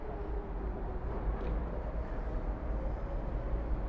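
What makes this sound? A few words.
wind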